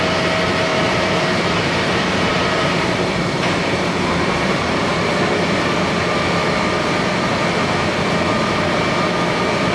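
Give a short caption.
Cincinnati Hypro vertical boring mill running under power.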